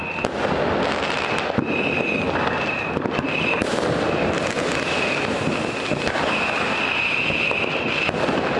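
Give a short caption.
Fireworks and firecrackers going off all around a city: a continuous crackle and rumble of many bangs, with several sharper, louder reports and a few short whistles.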